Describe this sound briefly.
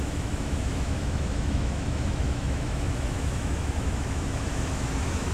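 Passenger ferry's engines running as a steady low drone with a faint hum.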